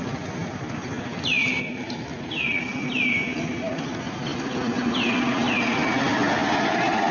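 A bird calling repeatedly: short, down-slurred notes, mostly in quick pairs, every second or two. A broad background hiss swells toward the end and then eases off.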